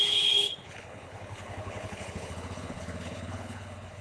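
A vehicle horn sounds for about a second at the start, then a motorcycle engine runs with a low, even putter that fades near the end.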